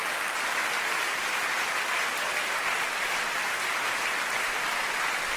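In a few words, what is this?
applause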